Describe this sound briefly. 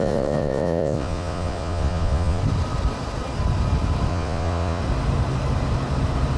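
FPV quadcopter's motors whining, the pitch wavering with the throttle.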